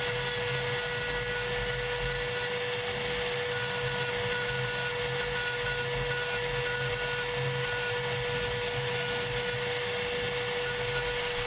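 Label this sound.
CNC router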